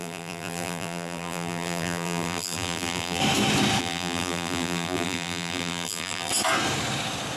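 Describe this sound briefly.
Steel cup and metal spatulas clinking and scraping on a flat-top griddle while a danbing (Taiwanese egg crepe) is cooked.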